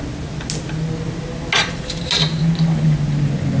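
Three light clicks and knocks of a plastic ruler being handled against a plastic tray and tabletop, spread about a second apart, over a faint steady hum.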